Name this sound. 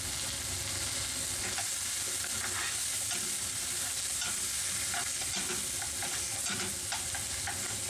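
stir-fry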